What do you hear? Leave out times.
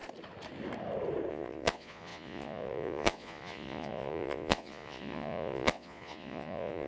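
Sig Sauer 516 Patrol, a short-stroke gas-piston AR-15-pattern rifle, firing ten semi-automatic shots of 5.56 NATO 62-grain green-tip ammunition.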